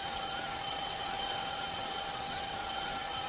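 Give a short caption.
CNC Shark router spindle whining steadily as its bit carves relief into a wooden door panel, with a fainter tone wavering up and down in pitch as the head moves through the cut.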